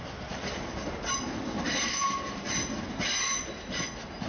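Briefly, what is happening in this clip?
A train running slowly over curved track.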